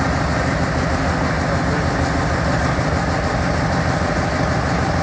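Small Ruston diesel shunting locomotive's engine idling steadily, a low even rumble.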